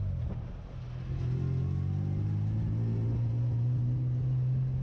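Honda J35 V6 engine in an off-road sand rail buggy, running while the buggy is driven. The engine note drops for about a second near the start, then picks up again and holds steady.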